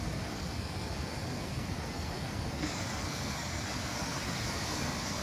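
Steady rush of muddy floodwater from a rain-swollen creek in flash flood. The rushing turns brighter and hissier about two and a half seconds in.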